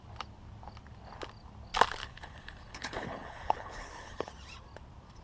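Casting with a Lew's BB1 Pro Speed Spool baitcasting reel: scattered handling clicks and a sharp crackle about one and a half seconds in, then a couple of seconds of hiss as line pays off the spool during the cast.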